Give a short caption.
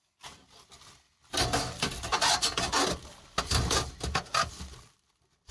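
Crinkling and rustling of a foil flexible duct being worked onto a fan collar.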